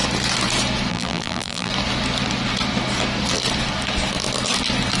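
Crinkling and rustling of a handmade artificial flower bunch, its clear plastic petals and stiff leaves, as it is handled and turned. Irregular small crackles, busiest about three and a half to four and a half seconds in.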